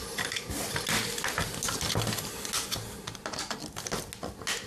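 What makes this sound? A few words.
screwdriver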